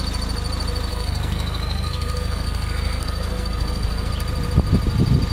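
Holden Gemini engine idling steadily, with a thin high whine over it and a few brief sounds near the end.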